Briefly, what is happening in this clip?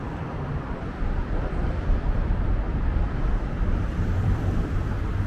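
Steady road traffic noise from a busy multi-lane city road: cars and taxis passing close by, a continuous rumble with no single vehicle standing out.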